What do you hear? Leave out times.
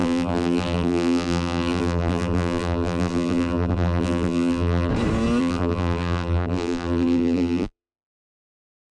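Dirt bike engine revving hard and falling back through the gears while riding.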